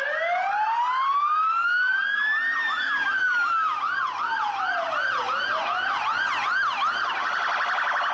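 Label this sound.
police siren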